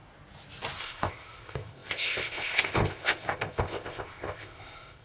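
Paper rustling and crinkling as a decal sheet and its accompanying printed sheet are handled off-camera, in irregular crackles that start about a second in and die away near the end.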